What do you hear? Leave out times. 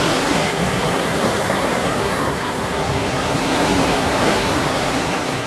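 Steady rushing of sea surf breaking on a rocky shore together with water falling down a sea cliff, shifting slightly in level a few times.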